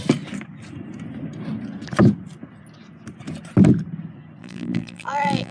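Stunt scooter wheels rolling across a plywood ramp, then two sharp clacks of the deck and wheels hitting down about a second and a half apart. The second clack, near three and a half seconds in, is the louder: the rider landing a 90 off.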